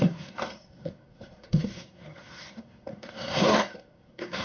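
A freshly whetstone-sharpened cheap knife slicing through a sheet of cardboard: a few cutting strokes, the later ones lasting up to about a second each.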